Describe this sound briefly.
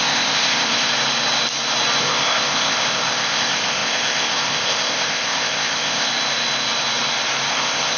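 Two-stage plastic recycling extruder line running steadily.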